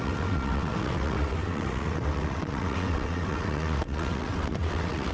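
Continuous rumbling din of many firecrackers and fireworks going off across a town at New Year, heard as one dense, steady roar.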